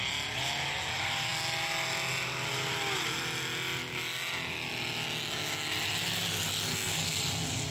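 Enduro-race pickup trucks running at speed on the track, several engines blending into a steady drone, with one engine's pitch falling about halfway through.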